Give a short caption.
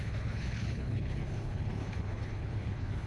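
Steady low engine drone, like a distant diesel engine running.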